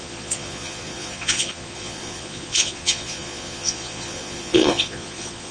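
A handful of faint, sharp clicks and taps from a Habo oval lock cylinder being gutted, its core pushed out of the housing with a plastic follower. The loudest click comes about five seconds in.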